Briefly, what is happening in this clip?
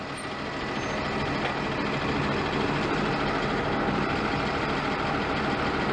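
City transit buses running close by: a steady whine from the drive.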